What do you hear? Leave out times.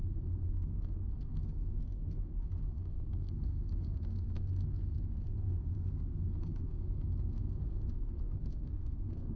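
Car driving, heard from inside the cabin: a steady low rumble of road and engine noise with faint scattered ticks.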